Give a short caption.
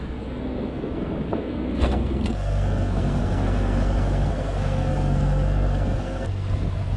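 Fishing boat's engine running, with wind on the microphone.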